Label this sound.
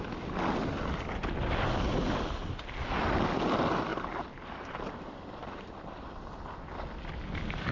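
skis on snow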